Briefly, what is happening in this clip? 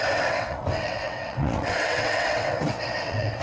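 A woman breathing hard from exercise, faint.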